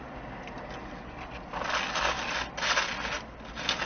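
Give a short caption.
Crinkling and crunching from fried fast food and its paper wrapping being handled and eaten close to the microphone.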